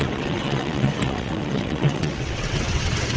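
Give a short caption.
Heavy downpour on a moving car, heard from inside the cabin: steady rain noise on the roof and windshield mixed with the rumble of tyres and engine on a wet road.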